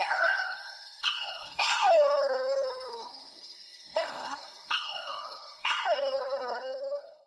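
A small dog howling in a series of calls, each rising sharply and then sliding down in pitch. The longest and loudest howl comes about one and a half seconds in and another long one near the end, over a steady high whine.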